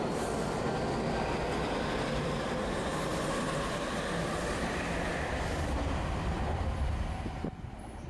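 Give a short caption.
Yokohama Minatomirai Railway Y500 series electric train pulling away and accelerating: the traction motor whine climbs steadily in pitch, with several tones rising together, while wheel and rail noise builds as the cars pass.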